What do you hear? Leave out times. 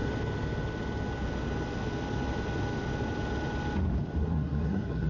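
Jabiru light aircraft's piston engine and propeller running, heard from inside the cockpit while the plane rolls along the runway.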